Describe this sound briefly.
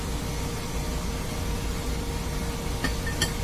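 Steady loud drone of running ship's engine-room machinery with a constant hum. Over it come sharp metal taps and knocks from work on an electric motor's rotor shaft and bearing.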